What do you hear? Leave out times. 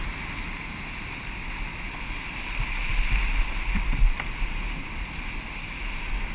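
Rushing whitewater around a kayak hull riding a wave in through the surf, with wind buffeting the microphone.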